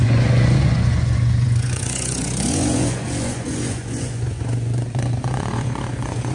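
ATV engine running with a steady low drone, getting a little quieter about one and a half seconds in.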